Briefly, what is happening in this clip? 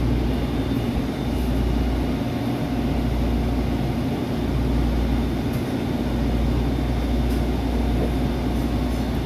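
A SEPTA Route 101 suburban trolley running along its track, heard from inside the car: a steady rumble of wheels and motors with a faint steady whine.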